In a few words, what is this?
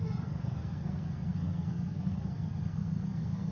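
vehicle engine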